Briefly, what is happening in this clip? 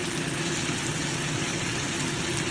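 Steady whirring machine hum with a constant low tone and a hiss.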